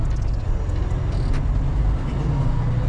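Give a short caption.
Semi-truck engine running with a steady low rumble heard from inside the cab.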